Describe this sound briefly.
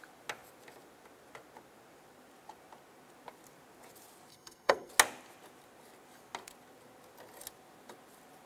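Plastic push-pin retainer buttons being pried out of a Nissan Versa's plastic radiator core support cover with a trim tool.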